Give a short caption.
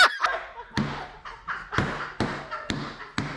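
The 'meeka laugh' meme.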